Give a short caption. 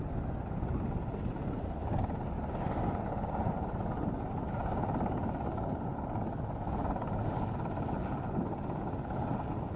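Sikorsky CH-124 Sea King helicopter flying low, its twin turboshaft engines and five-blade main rotor giving a loud, steady, continuous rush.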